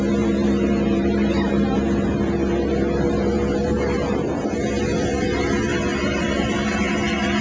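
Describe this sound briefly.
Motorboat engine running steadily under way.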